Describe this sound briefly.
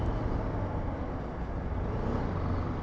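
BMW G310 GS motorcycle riding along a road: its single-cylinder engine running steadily under a loud rush of wind and road noise.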